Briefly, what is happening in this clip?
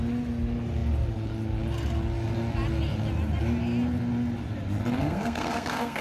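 Drag-racing car engine running loud and lumpy at the starting line.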